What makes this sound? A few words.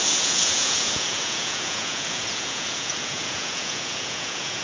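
river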